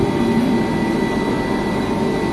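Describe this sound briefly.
A steady machine hum with a thin high whine, unchanging throughout, with a few faint crackles.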